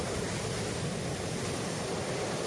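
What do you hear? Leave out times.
Storm surf on Lake Superior: big waves breaking and churning white against a rocky shore, a steady, unbroken rush of water with gale-force wind on the microphone.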